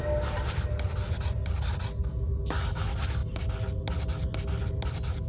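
Pen scratching on paper in a quick series of short writing strokes, with a few sharp ticks among them, over a low steady drone.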